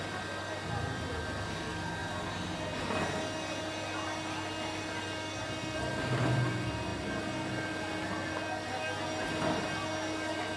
avenue de lAérodrome de, Toulouse, France - The Minotaur
The Minotaur
A moving architectural structure, the Minotaur is able to carry up to 50 people on its back for daily excursions in the Montaudran district. He gallops and rears, goes to sleep and handles objects. He incarnates life and provides a different perspective on places through his movements.
Captation : Zoom H4n
France métropolitaine, France, 30 May 2021